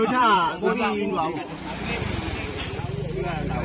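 A man's voice, then about halfway in a boat engine comes up and runs steadily with a low, even drone.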